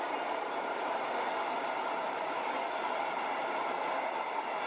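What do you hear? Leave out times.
Passenger coaches of an express train rolling past on the electrified line, with a steady, continuous noise of wheels running on the rails.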